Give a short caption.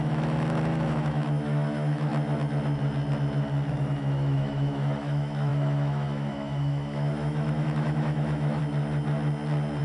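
Four MultiStar 2212 920kv brushless motors spinning 10x4.5 propellers on a 450-size quadcopter, heard up close from its onboard camera: a steady, loud, whining drone with small shifts in pitch now and then.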